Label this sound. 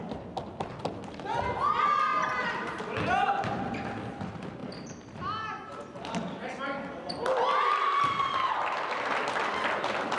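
basketball game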